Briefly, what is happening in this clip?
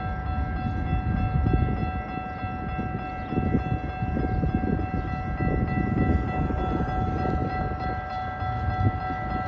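Train passing.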